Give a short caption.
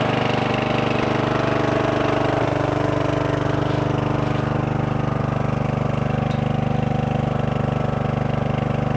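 Bolens 12 hp lawn tractor engine running at a steady speed with the tractor standing still.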